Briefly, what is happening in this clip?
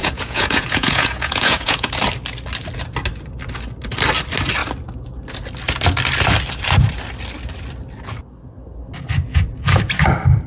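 A kitchen knife slicing raw onion into thick rings on a wooden cutting board.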